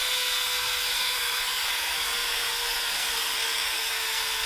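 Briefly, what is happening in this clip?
Corded electric drill boring holes through wooden planks.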